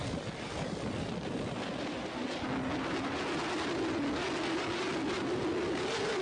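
Motocross dirt bike engine running under throttle, its pitch climbing from about two seconds in as the bike speeds up, with wind buffeting the microphone.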